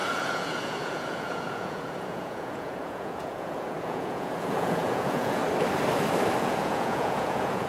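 Ocean surf breaking and washing in: a steady rush of water that grows louder for a few seconds past the middle.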